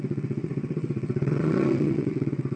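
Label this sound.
scooter engine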